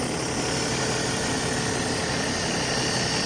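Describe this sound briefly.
Diesel engine of a 2012 Kenworth T660 semi tractor idling steadily, heard close up at the open engine bay.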